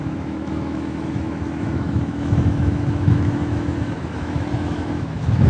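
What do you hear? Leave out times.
Engine of a moving road vehicle running steadily, with road rumble and wind on the microphone.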